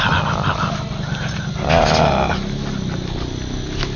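A dog vocalizing in two short bursts, one at the start and one about two seconds in, over a steady low background hum.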